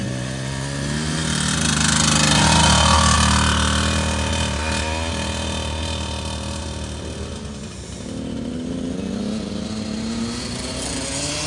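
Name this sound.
dirt bike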